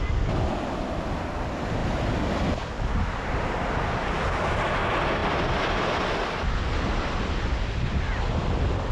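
Sea surf breaking and washing up a sandy beach, with wind buffeting the microphone. The hiss of the wash swells through the middle, and the sound changes abruptly about a half, two and a half and six and a half seconds in.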